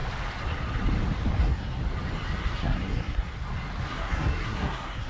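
Wind rumbling on the microphone over water slopping around a small open boat, with the boat's automatic bilge pump running, having switched itself on.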